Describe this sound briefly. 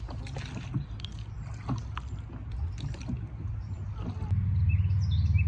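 Small rowing boat being rowed.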